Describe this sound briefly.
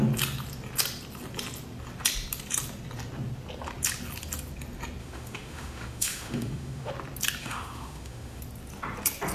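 Close-miked chewing and biting of crunchy food, with scattered sharp crunches.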